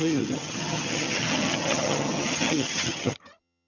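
Men shouting a count over a steady splashing, rustling noise as a giant catfish is heaved into a small boat. The sound cuts off abruptly about three and a half seconds in.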